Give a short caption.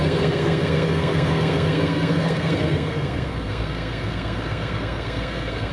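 Diesel engines of a Hitachi hydraulic excavator and a loaded dump truck running.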